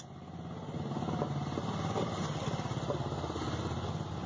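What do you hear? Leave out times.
Metal clicks and clinks of a socket wrench on the clutch drum nut of a Suzuki Access 125 scooter, with the steel clutch drum being handled.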